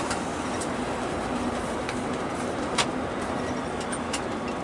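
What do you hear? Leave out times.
Steady road and engine noise inside a moving vehicle, with a faint low hum and a few light clicks.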